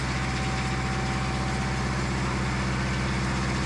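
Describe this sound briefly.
Mobile Dimension sawmill's Volkswagen air-cooled flat-four engine, the same engine as in a VW Beetle, running steadily.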